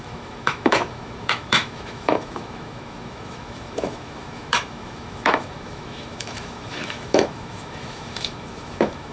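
Metal screwdriver clicking and knocking against the base of a deer's antler as the hide is pried loose around it: about ten sharp, irregular clicks, bunched in the first couple of seconds and then spaced out.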